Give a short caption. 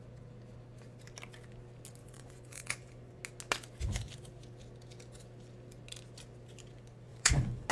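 Scattered small clicks, taps and light rustles of hand tools being picked up and set down on a workbench.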